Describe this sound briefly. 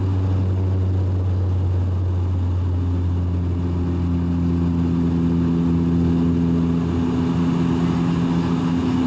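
Cabin noise of a De Havilland Dash 8 Q400 turboprop climbing after takeoff: a steady propeller drone with a deep hum and a few held tones above it.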